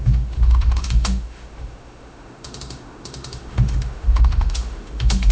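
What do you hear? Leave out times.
Typing on a computer keyboard: several short bursts of keystroke clicks, with dull low thumps among them.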